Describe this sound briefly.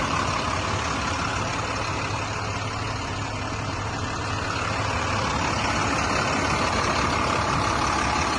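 2008 International 7400 grapple truck's diesel engine idling steadily.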